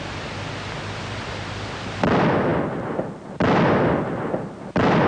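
Three rifle shots fired in quick succession as a send-off for departing emigrants. Each is a sudden crack with a long fading echo, the shots just over a second apart, starting about one and a half seconds in, over steady film hiss.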